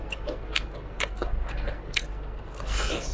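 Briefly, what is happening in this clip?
Crunchy fried chicken drumstick bitten and chewed close to a clip-on microphone, with repeated crisp crackles of the breaded coating and chewing in between. A steady low hum runs underneath.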